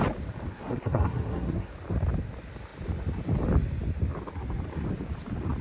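Blizzard wind gusting and buffeting the microphone in uneven, rumbling gusts.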